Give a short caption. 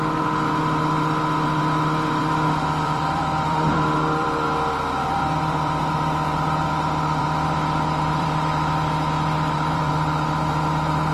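Home-built CNC mill with its spindle running and an end mill cutting a metal block on the finishing pass of the first step down. It makes a steady, loud whine of several held tones that shifts a few times.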